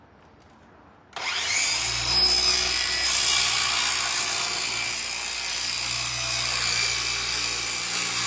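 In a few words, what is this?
circular saw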